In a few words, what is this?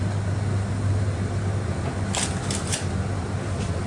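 kitchen background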